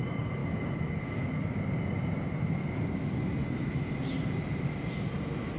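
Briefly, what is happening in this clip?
New York City subway 1 train (R62A cars) pulling into an underground station, a steady rumble as the cars roll along the platform.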